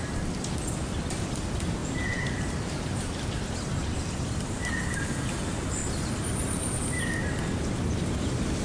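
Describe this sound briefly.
Outdoor winter ambience.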